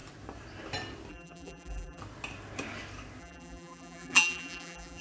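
Metal spoon clinking and scraping against glass while jaggery powder is spooned out of a small glass into a glass mixing bowl. A few light clinks, the loudest about four seconds in.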